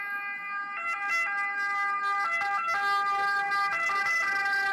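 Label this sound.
siren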